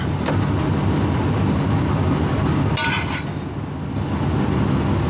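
A serving spoon clinks twice against a metal pot as stew is dished out; the second clink, about two and a half seconds in, is the louder. Beneath it runs a steady low hum of the ship's machinery.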